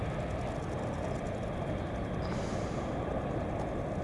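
Jet engines of a Boeing 767 airliner heard from the ground as it lands: a steady rumbling jet noise, with a brief higher hiss about two and a half seconds in.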